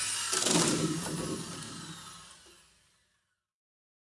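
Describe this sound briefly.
Handheld corded circular saw cutting a sheet of plywood.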